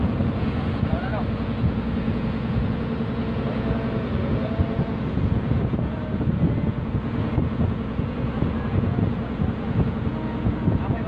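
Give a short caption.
Engine of a motorized outrigger boat (bangka) running steadily at cruising speed, with wind buffeting the microphone.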